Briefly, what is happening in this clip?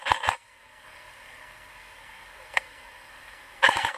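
Cyma AK-47 airsoft electric gun firing in full auto: five short bursts of rapid clattering shots.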